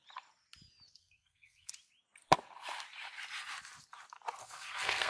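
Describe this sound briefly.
Freshly caught catfish put into a plastic basin.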